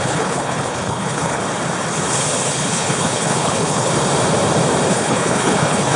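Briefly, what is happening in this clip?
Ocean surf breaking and washing over flat shoreline rocks: a continuous rushing roar of churning foam that swells and eases slowly as each wave comes in.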